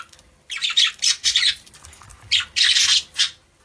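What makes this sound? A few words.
budgie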